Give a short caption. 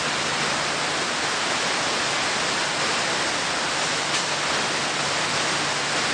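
Spray jets in a car factory's paint-shop line making a steady, loud rushing hiss as they spray bare steel car body shells.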